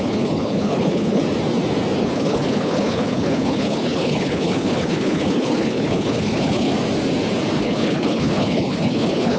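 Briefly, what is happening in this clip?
Muddy floodwater in a swollen river in spate, a loud, steady rush of churning water.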